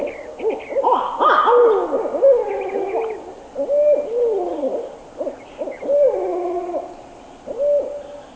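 Barred owls caterwauling: a long run of hoots that rise and fall in pitch, several calls overlapping, thinning out about seven and a half seconds in.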